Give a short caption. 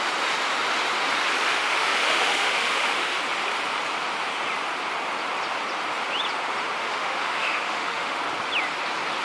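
Ocean surf breaking and washing: a steady rushing noise.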